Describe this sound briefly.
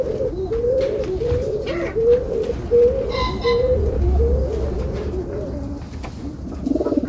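Domestic pigeons cooing.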